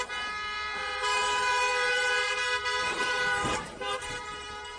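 Car horn held down, sounding one steady two-note tone that fades somewhat after about four seconds, with a brief low thump around three and a half seconds in.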